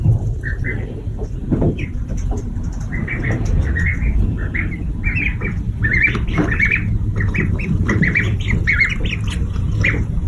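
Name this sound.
duckling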